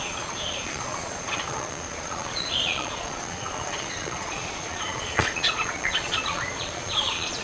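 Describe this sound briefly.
Red-vented bulbul chirping in short, scattered call notes.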